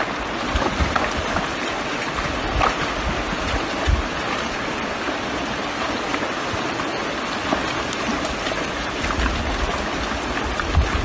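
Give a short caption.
A steady rushing noise with scattered sharp clicks and low thumps.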